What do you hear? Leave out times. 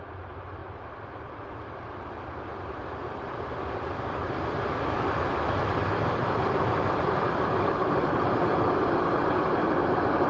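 Timber freight train hauled by a Vossloh G2000 diesel locomotive approaching and passing.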